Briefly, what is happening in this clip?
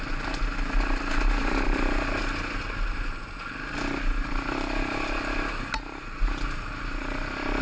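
Enduro motorcycle engine revving up and down as it climbs a rough dirt trail, with the bike rattling over the ground and wind buffeting the helmet-camera microphone.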